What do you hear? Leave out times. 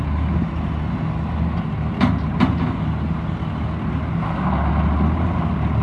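Bobcat S510 skid steer loader's diesel engine running.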